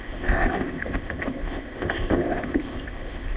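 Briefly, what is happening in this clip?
Wind buffeting the microphone and choppy water splashing against a small boat's hull in moderate-to-strong wind.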